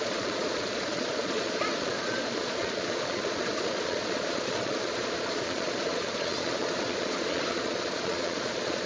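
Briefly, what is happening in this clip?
Small woodland stream rushing over rocks in a short cascade: a steady, even rush of water.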